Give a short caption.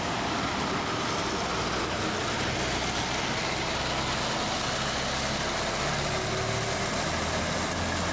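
Trucks driving past one after another, engines running over a steady traffic noise.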